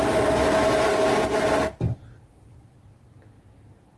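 Ashford drum carder being hand-cranked, its carding cloth drum turning and brushing through fibre with a steady whirring, rubbing sound. The sound cuts off suddenly about two seconds in, with one small click after it.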